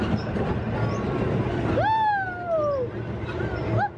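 Small park toy train rolling along its narrow track, a steady rumble and clatter of the carriages. About halfway through, a loud high call rises quickly and then slides down in pitch over about a second.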